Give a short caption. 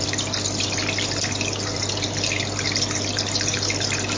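Water trickling and dripping steadily, with many small splashes, over a low steady hum.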